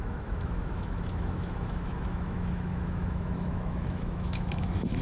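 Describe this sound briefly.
Steady low outdoor rumble.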